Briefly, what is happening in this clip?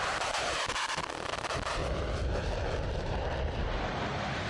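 F-16 Fighting Falcon jet engine at takeoff power, a loud, rushing rumble with a deep low end.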